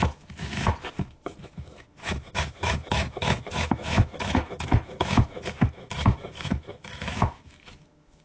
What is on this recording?
Slicing and chopping onions on a wooden board with a stainless steel knife
Recorded with Zoom H4N , unprocessed
board, chop, chopping, cooking, food, kitchen, knife, onion, slice, slicing, vetegales, wood